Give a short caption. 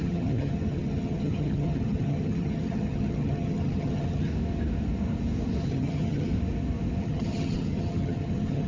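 Passenger train running at speed, heard inside the carriage.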